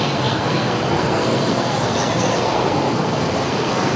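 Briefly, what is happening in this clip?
Steady outdoor ambient noise.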